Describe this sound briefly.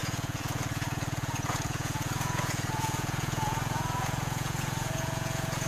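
Small motorcycle engine running steadily while riding along a rough dirt track.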